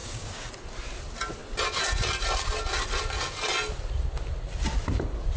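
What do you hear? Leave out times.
Steel shovel digging into sandy, gravelly soil.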